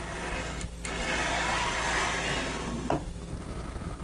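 Belt-driven axis of a Maker Select Plus 3D printer slid by hand along its rail: a faint soft rolling of belt, pulleys and idle stepper motor for a couple of seconds, then a single click about three seconds in.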